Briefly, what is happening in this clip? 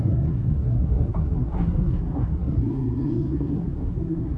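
Running noise heard inside a tram on the move: a steady rumble of steel wheels on rails with a low, steady hum, and a few short clicks along the way.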